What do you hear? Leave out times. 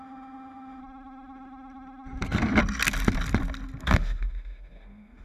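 Traxxas Slash 4x4 RC short-course truck with a Castle Creations brushless drive.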